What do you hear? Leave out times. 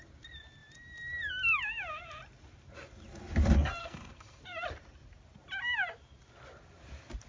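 Newborn toy poodle puppies crying: about five high, wavering squeals that slide down in pitch.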